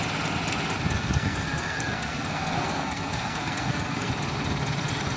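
Six-wheel dump truck's diesel engine running as the truck pulls away across soft, muddy ground, a steady low rumble.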